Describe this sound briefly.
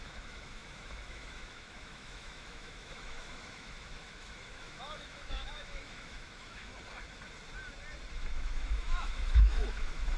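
Whitewater rapids rushing around a kayak, with low rumbling wind noise on the microphone.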